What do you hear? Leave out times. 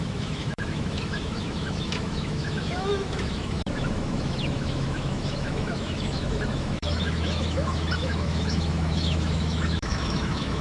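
Many small birds chirping and twittering throughout, over a steady low hum.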